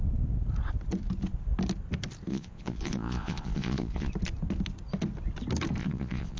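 Irregular sharp taps and knocks on a plastic fishing kayak as a freshly caught small bass is handled aboard, over a steady low rumble of wind on the microphone.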